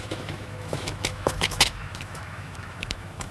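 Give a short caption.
Scattered clicks, knocks and rustling of someone rummaging through a car, searching for its warning triangle. A low steady hum runs underneath.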